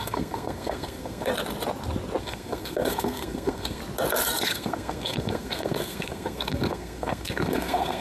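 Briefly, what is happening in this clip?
Metal spoon and fork clinking and scraping irregularly on a stainless steel plate while gathering fried noodles, with chewing in between.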